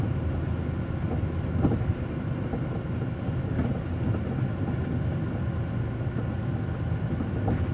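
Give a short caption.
On board a 2010 NABI 40-foot suburban transit bus under way: its Cummins ISL9 diesel engine and drivetrain running with a heavy road rumble, a faint steady whine and occasional rattles and knocks.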